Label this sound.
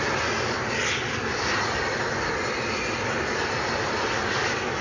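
torch flame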